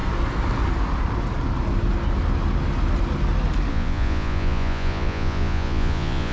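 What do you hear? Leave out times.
Town street traffic.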